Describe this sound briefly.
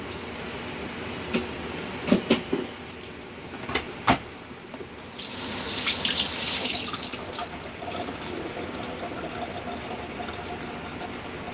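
A chef's knife knocks a few times on a wooden cutting board while cutting a lemon, over a steady rushing background noise.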